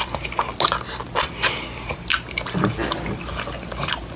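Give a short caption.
A person chewing baked chicken stuffed with cabbage, eaten by hand.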